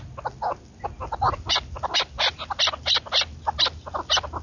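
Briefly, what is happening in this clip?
Chukar partridges calling.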